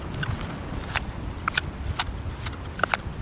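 Two thin wooden boards clacking and knocking together in sharp, irregular clicks, some in quick pairs, as a fire roll is rolled back and forth between them.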